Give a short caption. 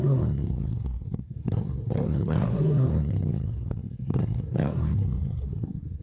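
Yamaha XSR700's 689 cc parallel-twin engine running through an aftermarket exhaust.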